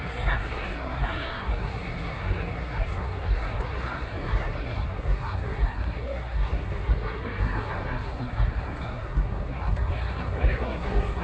Taipei EXPO Park - First Full Moon Festival
First Full Moon Festival, Walking through the park, Many tourists, Aircraft flying through, Traffic Sound
Binaural recordings, Please turn up the volume a little
Zoom H4n+ Soundman OKM II
Zhongshan District, Taipei City, Taiwan, 16 February 2014